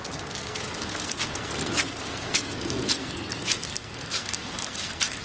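Steady rain falling, with irregular sharp drips and taps scattered through it.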